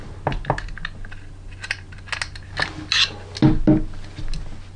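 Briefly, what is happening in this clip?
Light clicks and taps of a metal Allen key working the small screws out of a plastic 3D-printer print head, with the housing being turned and handled.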